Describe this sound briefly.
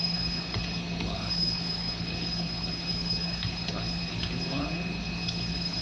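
Steady hum of laboratory machinery with a thin high whine over it. Light keyboard clicks are scattered through as sample numbers are typed in.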